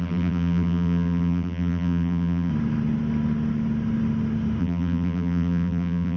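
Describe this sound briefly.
Motorboat engine running at a steady speed.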